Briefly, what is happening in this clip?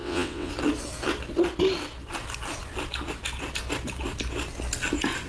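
Close-miked crunching and chewing of pani puri: crisp hollow puri shells cracking between the teeth, bite after bite.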